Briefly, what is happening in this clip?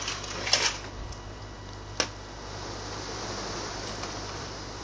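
Ducks pecking at cooked pasta on tarmac.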